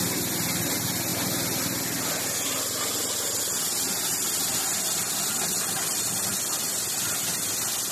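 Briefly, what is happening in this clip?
Corn thresher-sheller running under load, driven by a small single-cylinder diesel engine: a steady mechanical din with a hiss over it as cobs are shelled.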